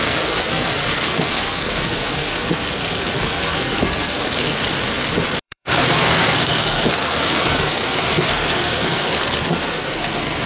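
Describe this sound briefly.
Heavy rain falling on a car's roof and windscreen, heard from inside the cabin: a steady hiss with many separate drops ticking.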